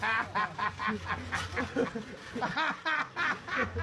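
A person laughing hard in a long string of short, pitched bursts.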